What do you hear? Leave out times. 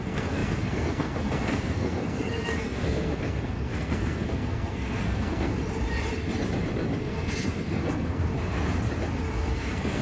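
Norfolk Southern intermodal freight train's cars, highway trailers riding on spine cars, rolling steadily past at close range: a continuous rumble with the clickety-clack of wheelsets over the rail joints.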